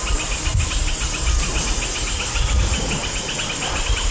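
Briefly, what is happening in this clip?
Insects chirping in a steady, rapid, even pulse.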